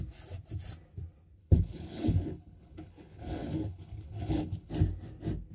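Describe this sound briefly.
Knocks and scraping as a person braces against a wooden door frame and shelving while climbing.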